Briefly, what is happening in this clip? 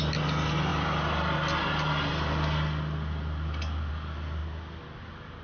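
A road vehicle passing.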